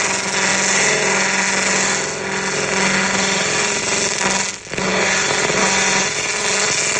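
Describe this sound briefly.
JPT 300 W pulse laser ablating grease and carbon off a grill grate, vaporizing the grime down to shiny metal: a loud, steady hiss with a hum underneath.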